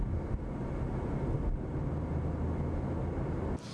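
Steady low rumble of a car driving in traffic, heard from inside the cabin; it cuts off abruptly near the end.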